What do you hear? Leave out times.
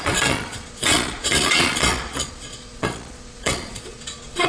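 Steel square tubing clanking and knocking against a welded steel frame as a removable slide-in piece is handled and worked loose.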